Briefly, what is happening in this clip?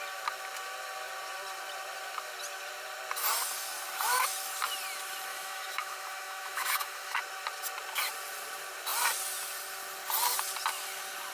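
Cordless drill driving screws into a wooden frame in short bursts, among sharp clicks and knocks of wood being handled, over a steady hum.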